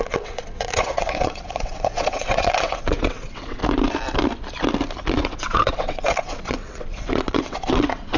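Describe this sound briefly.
Close-miked biting and chewing of a thin shell of green ice moulded as a hollow pineapple.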